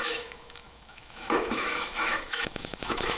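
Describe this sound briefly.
Long kitchen knife slicing through seared skirt steak and knocking on a wooden cutting board, several sharp knocks.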